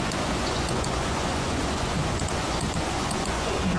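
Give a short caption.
Computer mouse clicking: scattered sharp clicks at irregular intervals, some in quick pairs like double-clicks, over a steady background hiss and low hum.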